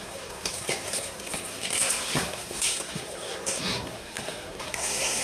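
Handling noise as a firefighter's breathing-apparatus face mask and its head straps are pulled on and adjusted: irregular rustling of straps and gear, with several sharp clicks and knocks.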